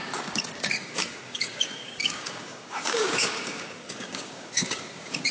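Badminton doubles rally: repeated sharp cracks of rackets striking the shuttlecock, coming irregularly every fraction of a second, with brief high squeaks of court shoes on the floor.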